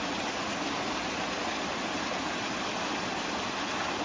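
Small waterfall and rocky stream rushing steadily, an even unbroken water noise.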